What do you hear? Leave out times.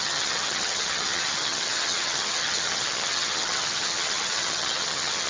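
Waterfall cascading over rock into a pool: a steady rush of falling water.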